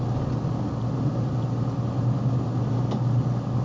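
Box truck driving slowly, a steady low engine and road hum heard inside the cab, with one faint click about three seconds in.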